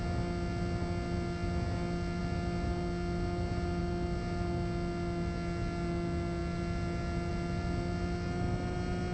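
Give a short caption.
Electric motor and propeller of an FPV flying wing, recorded onboard: a loud, steady whine with a fixed pitch over rushing wind.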